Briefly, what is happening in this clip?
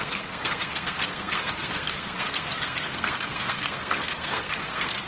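A 1930 power weaving loom running, a loud, continuous clatter of rapid clicks and knocks over a steady low hum.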